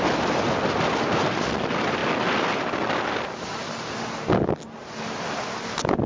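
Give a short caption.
Wind blowing hard across the microphone over the rush of river water beside a moving jet boat, with the boat's engine humming steadily underneath.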